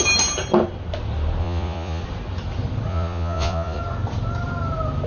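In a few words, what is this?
impact wrench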